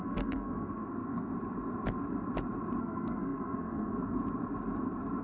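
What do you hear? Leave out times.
Steady wind and tyre noise of a bicycle in motion, picked up by the riding camera, with about a dozen short, sharp clicks scattered through it.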